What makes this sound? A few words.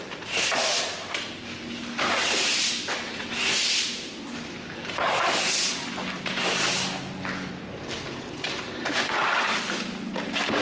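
broom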